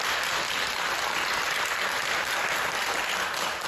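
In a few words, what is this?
applause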